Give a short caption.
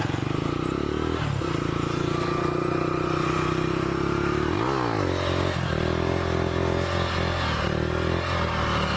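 Small motorcycle engine running steadily while riding.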